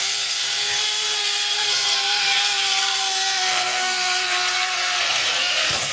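Snowmobile engine running at high revs, a steady high whine that drifts slightly lower in pitch and fades out near the end.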